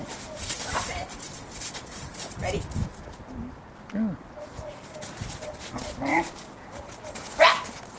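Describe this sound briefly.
Dog whining and giving a few short barks.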